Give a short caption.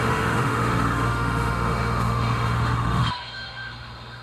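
Southern Railway 630 steam locomotive.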